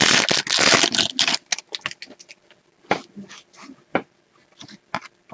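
Foil trading-card pack torn open and crinkled for about a second and a half, followed by scattered light clicks and rustles as the cards are slid out of the wrapper and handled.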